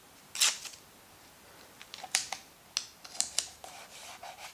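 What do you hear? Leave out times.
Small handling sounds of paper crafting: strips of painter's tape torn and pressed down to hold a thin metal cutting die on cardstock, with paper shifting and light clicks and scrapes. The sounds come as scattered short clicks and rustles.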